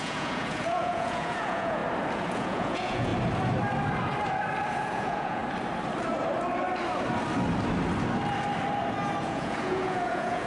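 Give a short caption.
Spectators' voices at an ice hockey game, overlapping chatter and drawn-out shouts echoing in the rink, with occasional sharp knocks from sticks and the puck.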